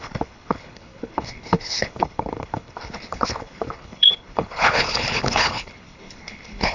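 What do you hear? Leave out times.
Trading cards handled and slid past one another, a scatter of light clicks.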